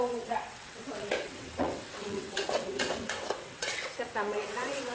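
Metal spatula scraping and knocking against a metal wok while stir-frying long beans and pork, in quick, irregular strokes over the sizzle of hot oil.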